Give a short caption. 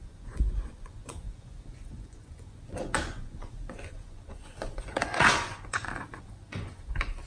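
Plastic makeup compacts handled, with scattered light clicks and scrapes.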